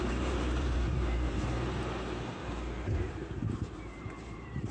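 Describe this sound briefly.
A car passes along the street.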